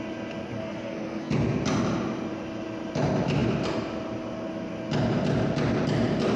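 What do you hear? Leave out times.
Norton surface grinder running, its wheel grinding a metal bar on the magnetic chuck as the table traverses back and forth.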